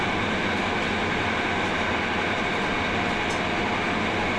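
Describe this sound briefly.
A train running steadily at speed, heard from the driver's cab: an even rumble of the train and its wheels on the rails, with a faint steady whine on top.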